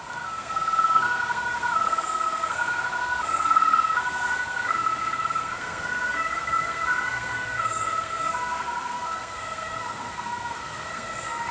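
Two-tone emergency-vehicle siren (German Martinshorn) alternating between a lower and a higher pitch. It swells about half a second in, then slowly fades.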